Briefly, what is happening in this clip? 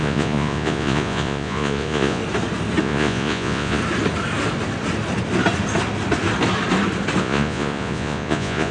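A freight train's cars rolling past, their steel wheels clicking and clattering over the rail joints in a steady, loud run of clicks.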